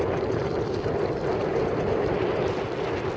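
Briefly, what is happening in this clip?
Wind rushing over a bike-mounted camera's microphone while riding through a dust storm: a loud, steady noise with no let-up.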